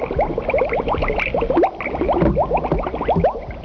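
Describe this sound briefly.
Continuous bubbling, a dense run of many quick rising plops like water boiling or gurgling.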